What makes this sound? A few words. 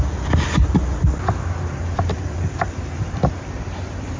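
knocks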